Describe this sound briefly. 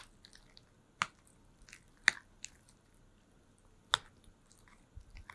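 A utensil stirring a thick cream cheese dip in a bowl: irregular sharp clicks and taps against the bowl, with soft squishing in between.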